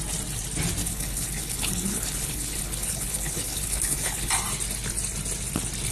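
Chicken tagine in its uncovered clay dish simmering over the heat, a steady bubbling sizzle. A few light clicks in the second half.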